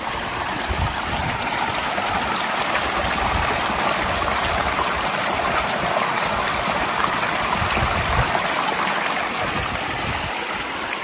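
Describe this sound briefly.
Mountain stream rushing.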